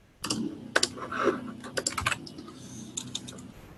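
Typing on a computer keyboard: faint, irregular key clicks as a chat message is typed out.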